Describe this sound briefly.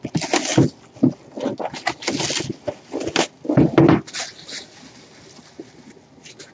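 Cardboard box being opened by hand: the lid scraping and sliding off, with scattered knocks and rubs of cardboard.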